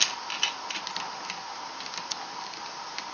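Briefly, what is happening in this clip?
Scattered light metallic clicks and taps of a motorcycle engine's cam chain and camshaft sprocket being handled and seated by hand, the chain links clicking on the sprocket teeth.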